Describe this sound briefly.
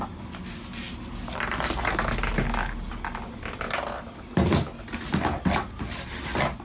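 A cat's claws and fur scratching, scraping and clicking on the hard surface of a dry bathtub as it shifts about, rolls and paws, in irregular clusters of small sounds.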